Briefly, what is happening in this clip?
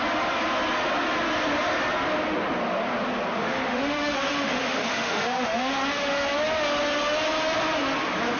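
Two midget race cars' four-cylinder engines at full throttle on a dirt oval.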